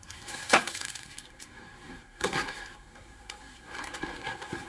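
A few sharp knocks and clatters of small shop goods being put or dropped back, the two loudest about three-quarters of a second and two and a half seconds in, with lighter taps after.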